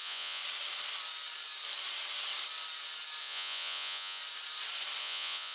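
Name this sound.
angle grinder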